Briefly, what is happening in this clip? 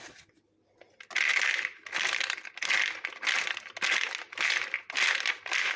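Plastic portable blender bottle with milk and oats inside being shaken back and forth by hand.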